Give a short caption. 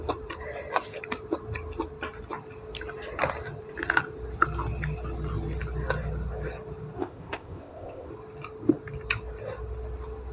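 A person chewing food eaten by hand, with the mouth close to the microphone and many small clicks scattered throughout. A faint steady hum runs underneath.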